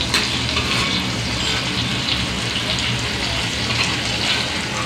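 Halved boiled eggs sizzling in oil and spice masala on an iron tava, with a spatula scraping the pan as the eggs are turned. There is one sharp tap about a third of a second in.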